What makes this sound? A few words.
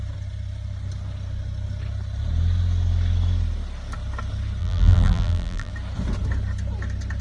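car engine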